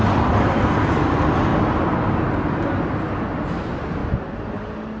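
Steady background vehicle noise, a broad rumble and hiss like traffic, fading out gradually.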